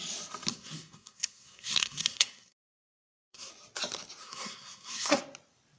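Short bursts of noise packed with sharp clicks, each broken off by abrupt cuts to dead silence.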